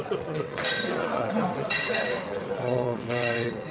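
Restaurant dining-room bustle: cutlery and dishes clinking, with a few sharp clatters and voices talking in the background.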